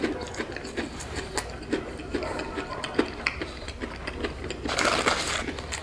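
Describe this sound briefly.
Close-up biting and chewing of crispy battered fried chicken: the crust crunches in many small crackles with wet mouth sounds.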